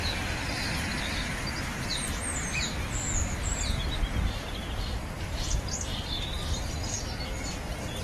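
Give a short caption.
Eurasian robin singing short, high-pitched phrases in scattered bursts, over a steady low background rumble.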